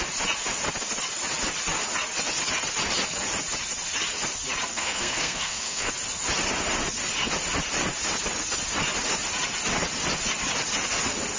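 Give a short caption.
Compressed-air blow gun hissing steadily as it blasts brake dust and dirt out of a car's rear drum brake, over the drum, shoes and backing plate.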